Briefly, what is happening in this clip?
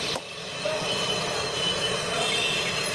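Steady kitchen noise of a frying stall, a continuous rumble and hiss.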